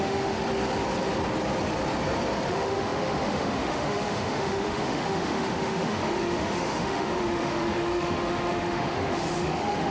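Several go-kart engines running as karts lap an indoor track, a steady, continuous engine noise echoing in the hall, with the engine notes shifting slightly in pitch as karts pass.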